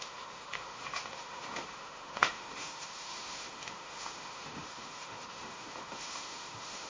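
Hands rubbing and pressing a sheet of copy paper down onto a gel printing plate to pull a print: faint paper rustling and swishing, with one sharp click about two and a half seconds in.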